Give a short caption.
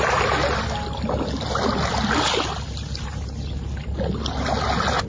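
Small waves lapping and washing over wet sand at the water's edge, in repeated surges.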